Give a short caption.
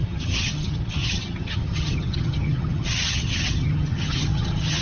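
Two dogs eating from bowls.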